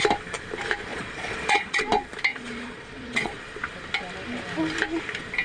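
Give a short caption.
A metal ladle stirring and scraping in a pot of frying curry: irregular sharp clinks over a steady sizzle.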